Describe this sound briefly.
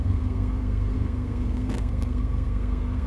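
Motorcycle engine idling steadily at a constant pitch.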